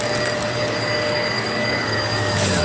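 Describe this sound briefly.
Shark Navigator vacuum running steadily with a high motor whine over a rushing airflow, broken by a few sharp clicks.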